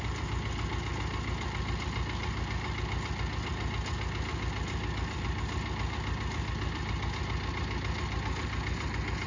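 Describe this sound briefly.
Compact tractor's engine idling steadily, at an even level with no change in speed.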